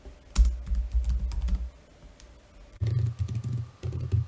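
Computer keyboard typing: two short runs of quick keystrokes with a pause of about a second between them.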